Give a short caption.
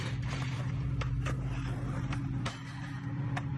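Diesel locomotive engine running steadily, a deep drone that grows a little louder as the train approaches, with a few sharp clicks over it.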